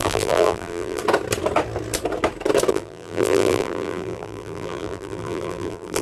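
Beyblade Burst spinning tops, Legend Spriggan and a Valkyrie, battling in a plastic stadium. A loud clatter at the start is followed by scraping and whirring, with repeated sharp clicks as the tops clash and one more near the end. The round ends in a burst finish.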